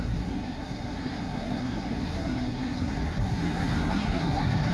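Class 150 Sprinter diesel multiple unit running into the platform, its underfloor diesel engines giving a steady low hum that grows louder as the train draws near.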